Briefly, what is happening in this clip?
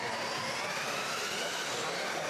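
Several electric RC off-road buggies racing, their motors whining together, each pitch gliding up and down as they accelerate and brake around the track.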